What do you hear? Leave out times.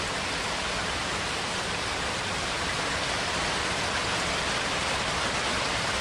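Steady rain falling, an even hiss that slowly grows louder.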